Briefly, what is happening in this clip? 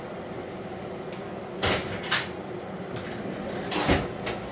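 Diesel railcar engine idling steadily while the train stands at the platform.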